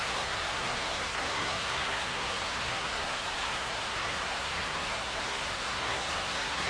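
Creek water rushing over rocks, a steady even hiss with no distinct events.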